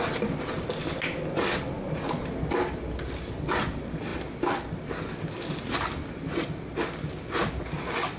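Fluffy glitter slime being stretched, folded and squeezed by hand, giving a string of short sharp pops and clicks, about two a second, as trapped air is pressed out.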